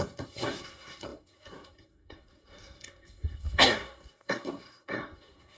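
Household items knocking and clattering as a kitchen drawer is emptied and reorganised, with a louder clatter about four seconds in. A brief rising whine comes right at the start.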